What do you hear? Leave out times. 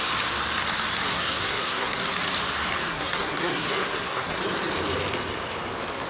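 H0 scale model trains running on a layout: the steady hum of the model locomotives' electric motors and their wheels running over the track.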